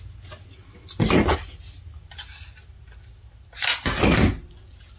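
Two short bursts of handling noise from craft work: things knocked and set down on a work table. The second, louder burst about three and a half seconds in holds two sharp clicks.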